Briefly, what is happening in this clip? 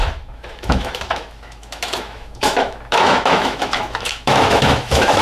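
Clear plastic packaging crinkling and rustling in irregular bursts as it is shaken and crumpled, with a few knocks from a cardboard box being handled.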